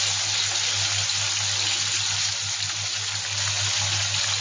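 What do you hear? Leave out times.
Masala-coated anchovies (nethili) frying in hot oil in a pan.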